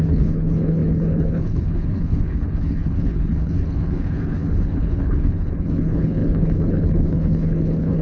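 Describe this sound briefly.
2004 Subaru WRX STI's turbocharged flat-four engine and exhaust, heard inside the cabin while cruising: a low, steady drone.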